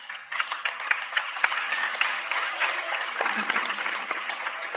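Audience applauding: many hands clapping at once, starting suddenly and keeping up steadily.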